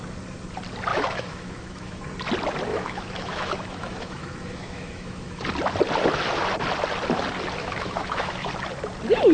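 Pool water splashing and sloshing as swimmers move and kick, in uneven surges that are loudest from about six seconds in, when a leg is lifted up out of the water.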